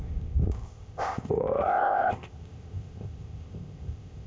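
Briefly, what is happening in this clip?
Bengal kitten purring steadily under a blanket while being petted.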